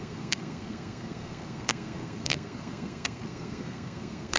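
Waterfall and rapids rushing steadily, broken by a few sharp clicks: single ones about a second apart, then a quick cluster near the end.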